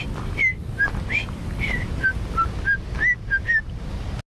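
A person whistling a short tune of quick, separate notes at varying pitches, some sliding up and some down, over a steady low rumble; it stops abruptly near the end.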